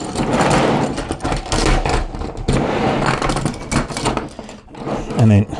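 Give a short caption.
Metal track links of a 1/6-scale Tiger I tank model clattering and clinking against each other, the road wheels and the workbench as the unpinned track is pulled off the running gear. The clatter is irregular and keeps going with small pauses.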